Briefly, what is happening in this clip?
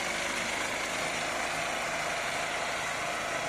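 A small tractor and the rear flail mulcher's own small air-cooled petrol engine running steadily, with the mulcher chopping through tall grass as the tractor drives forward.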